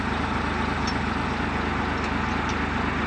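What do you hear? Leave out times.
Hino FM260TI truck's six-cylinder diesel engine running steadily at idle, a fast even rumble. A few light metallic clicks come over it from a wrench being worked on the injection lines at the injection pump.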